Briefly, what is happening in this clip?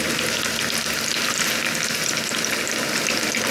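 Goat-meat kababs shallow-frying in hot oil in a nonstick pan, a steady sizzle full of fine crackles.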